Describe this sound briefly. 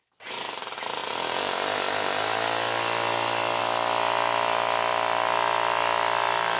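Handheld jackhammer breaking into rock, the sapphire-bearing ground of an underground dig. It runs in bursts.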